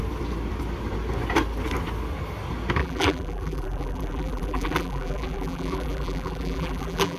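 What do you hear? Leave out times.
JCB 3DX backhoe loader's diesel engine running steadily with a deep rumble as the backhoe arm digs out tree roots.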